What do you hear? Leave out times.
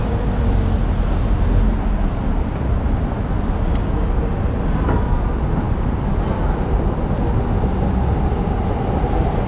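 A train runs on the elevated railway viaduct alongside the street with a steady low rumble.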